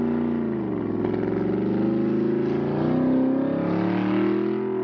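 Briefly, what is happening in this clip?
2009 Audi R8's engine revving hard during donuts in dirt, its pitch swinging up and down continuously, with two deeper drops in revs that climb straight back up.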